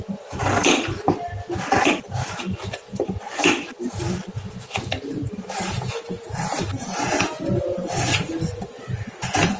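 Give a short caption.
A kitchen knife shaving and chopping a block of jaggery on a wooden chopping board.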